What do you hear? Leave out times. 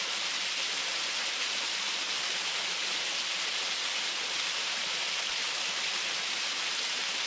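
Waterfall's water rushing and splashing: a steady, even hiss that does not change.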